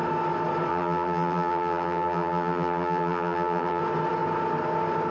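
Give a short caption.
Metal lathe running at a steady speed with its four-jaw chuck spinning a steel bar, giving an even machine whine made of several steady tones.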